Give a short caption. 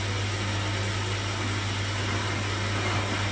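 Hoover front-loading washing machine running its short 9-minute Refresh programme: a steady motor hum while the drum turns the wet laundry, with soft irregular swishes and knocks from the tumbling clothes.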